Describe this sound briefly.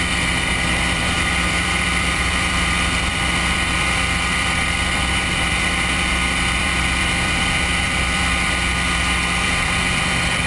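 Ultralight aircraft engine and propeller running steadily in cruise flight, heard from the open pilot's pod.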